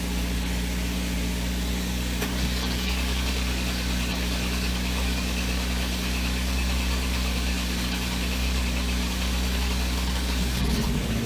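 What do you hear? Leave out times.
Freshly started Volvo Penta inboard marine engine idling steadily with an even low hum.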